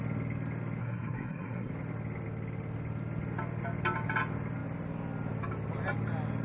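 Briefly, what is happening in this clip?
Fishing boat's engine running steadily, a constant low hum.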